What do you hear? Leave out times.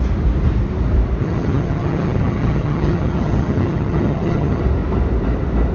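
An R32 subway train stands in the station with a steady hum and rumble.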